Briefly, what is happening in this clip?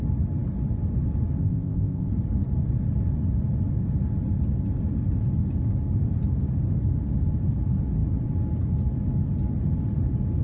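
Cabin noise of a Boeing 787-9 on final approach: a steady rumble of engines and airflow heard from inside the passenger cabin, with a faint steady whine over it.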